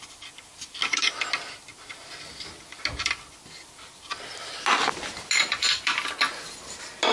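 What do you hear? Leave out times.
Adjustable spanner working a small steel nut on a steam engine's crankcase: irregular metallic clicks and taps as the jaws are shifted and the nut is turned.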